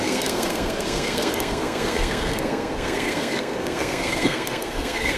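Surf washing against the rocks of a stone jetty, a steady rush of water with some wind rumble on the microphone, and one light click about four seconds in.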